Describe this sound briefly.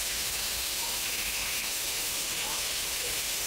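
Seasoned chicken thighs frying in oil in a non-stick pan.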